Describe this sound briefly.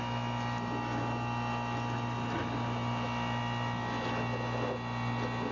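Industrial vacuum running steadily at full suction with a constant low hum, drawing Portland cement powder through a 2-1/2-inch hose from a steel drum. The powder rushing into the hose adds an uneven rushing sound and scattered ticks.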